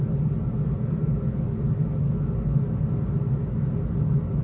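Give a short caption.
Steady low hum and rumble of background noise, unchanging throughout, with a few faint steady tones above it.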